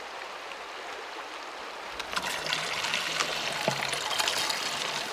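Shallow creek water trickling. About two seconds in it grows louder and splashier as a plastic water bottle is dipped and filled in the stream.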